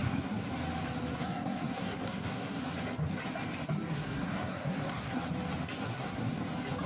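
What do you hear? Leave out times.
A steady engine-like hum, with scattered clicks and scrapes as a toy remote-control excavator works its bucket in dry dirt.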